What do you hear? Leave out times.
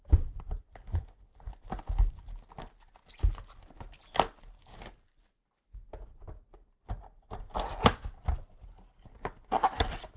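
Trading card packs being handled and opened on a table.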